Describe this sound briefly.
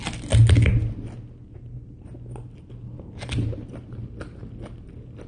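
A person chewing a whole banana with its peel on, mouth close to the microphone: two louder crunches.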